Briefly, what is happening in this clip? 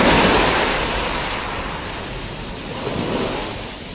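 Nature-sounds background track.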